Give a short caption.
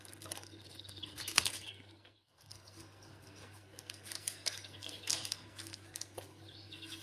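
Birds chirping in quick trills, over a pizza-cutter wheel crunching and scraping through a baked pizza crust on parchment.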